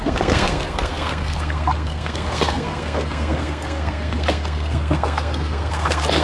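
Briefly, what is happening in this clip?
Kayak paddle strokes in calm river water: irregular small splashes and drips, with water lapping at the hull.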